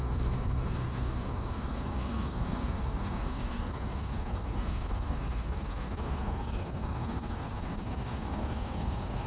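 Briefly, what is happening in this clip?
Cicadas singing in a continuous high-pitched chorus.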